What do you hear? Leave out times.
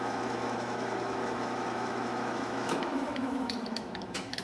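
Metal lathe running with a boring bar taking a light finishing cut inside a steel DOM tube held in a 4-jaw chuck: a steady hum with a high whine.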